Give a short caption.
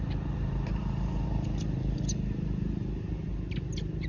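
Outdoor ambience.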